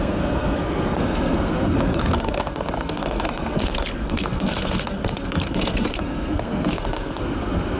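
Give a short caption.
Steady road and engine rumble of a moving car heard from inside the cabin.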